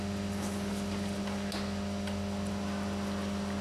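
Steady electrical mains hum, with one short click a little under two seconds in.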